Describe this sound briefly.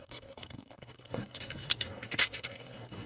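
Small metal parts of an air rifle clicking and clinking as they are picked up, handled and fitted together during reassembly: irregular light taps and knocks.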